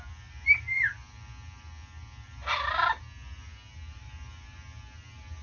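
Double yellow-headed Amazon parrot giving short calls: a brief whistled note that rises and falls about a second in, then a short raspy squawk around three seconds in, over a steady low hum.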